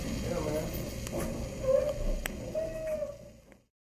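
Men's voices talking quietly in the background, with a few faint clicks, fading out to silence just before the end.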